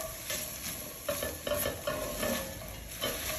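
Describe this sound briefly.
Sliced red and yellow onions sizzling in butter and oil in an enameled cast-iron braiser, stirred with a slotted spatula that scrapes and taps against the pan at irregular moments.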